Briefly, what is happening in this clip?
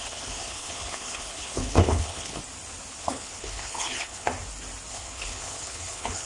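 Onion, garlic and spices frying in oil in a non-stick kadhai, a steady sizzle, with scattered clicks and taps of a spoon against the pan as the masala is stirred.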